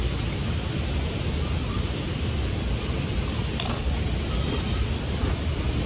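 Steady low outdoor rumble, with one short crunch about three and a half seconds in as a tortilla chip is bitten.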